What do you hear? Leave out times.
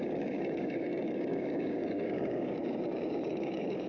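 Simulated V8 engine sound from the RC crawler's sound module, running steadily and shifting in pitch a few times as the truck drives.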